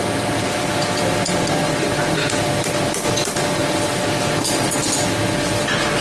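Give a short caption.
Light metal clicks and taps of a wheel-removal spanner and the grinding-wheel mounting on a tool-and-cutter grinder as the wheel is being changed, heard over a steady machine hum.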